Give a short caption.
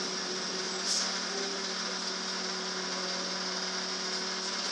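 Interior of a Škoda 15Tr articulated trolleybus under way: a steady electric motor hum over road and cabin noise, with a few light rattles.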